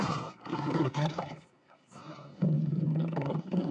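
Lion roaring in a series of deep, rough grunting calls, about five in a row with short pauses between them.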